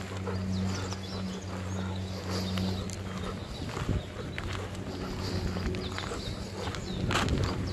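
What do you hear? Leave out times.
Golden retrievers walking on a concrete path: irregular light clicks and steps of paws and claws, with a dog's panting. A steady low hum runs underneath.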